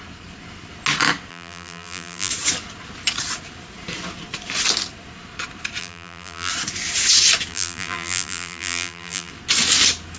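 Strips of thick paper handled, laid down and slid across a work mat: irregular rustling and light taps, with one sharp tap about a second in.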